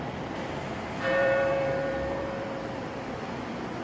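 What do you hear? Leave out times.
Church tower bell striking the hour.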